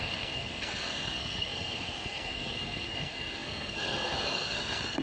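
Steady cockpit noise of an F-16 in flight: a rushing hiss with a steady high whine, getting a little louder about four seconds in. Near the end a loud low buzz cuts in.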